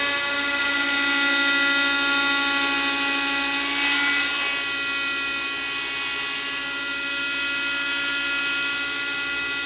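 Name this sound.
RC helicopter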